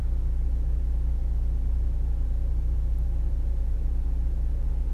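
A steady low hum, strongest in the bass, with a few faint steady tones above it and nothing else standing out.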